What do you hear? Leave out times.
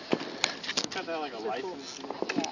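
Voices of people talking quietly in the background.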